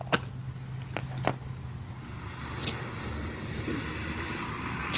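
Clear plastic slime container handled close to the phone's microphone: a few sharp clicks and rubbing as fingers grip and turn it, over a steady low hum.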